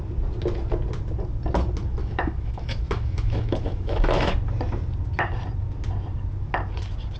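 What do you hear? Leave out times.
Dishes, pots and utensils clinking and knocking together in irregular strikes.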